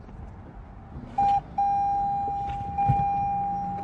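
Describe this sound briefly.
Car keys jangling and a run of clicks and knocks.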